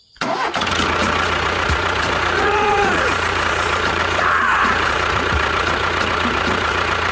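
Tractor engine starting up about half a second in, then running steadily with an even low hum. A short pitched tone that rises and falls cuts in about two and a half seconds in.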